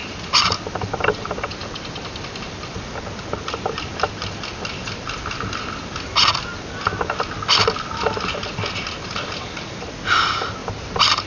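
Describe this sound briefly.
Airsoft gunfire: short strings of three to five sharp snaps, fired in bursts several times, with quiet stretches between.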